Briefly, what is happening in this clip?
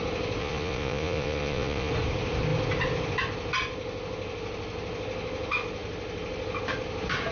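Steel tyre levers clinking and knocking sharply against the steel wheel rim at irregular intervals as the bead of a large JCB tyre is levered over the rim, over a steady engine-like drone.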